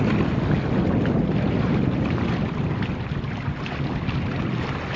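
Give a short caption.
Pratt & Whitney PT6A turboprop engines of Air Tractor AT-802 Fire Boss air tankers at climb power, heard at a distance as a steady low rumble mixed with wind on the microphone.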